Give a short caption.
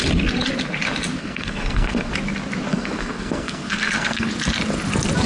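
Cats crunching dry kibble close up, a run of small irregular crunches and clicks.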